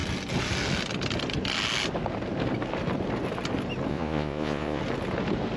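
Wind buffeting the microphone on a sailboat under way, a louder hiss for the first two seconds and then steadier, with scattered small clicks and knocks.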